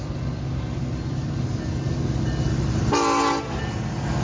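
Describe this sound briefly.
Nathan K5LLA five-chime horn on a Union Pacific EMD SD70AH locomotive.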